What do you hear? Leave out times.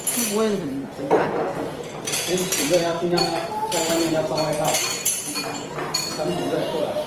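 A metal spoon and chopsticks clinking against a porcelain soup bowl as someone eats, with voices talking alongside.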